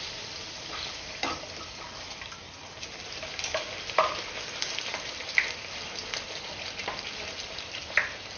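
Bhatura dough deep-frying in hot oil in a kadhai: a faint, steady sizzle with a few scattered sharp crackles and pops, as a slotted steel spoon ladles hot oil over the top of the bread to make it puff.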